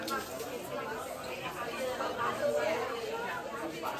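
Indistinct chatter of many people talking at once in a crowded small eatery, with no single voice standing out.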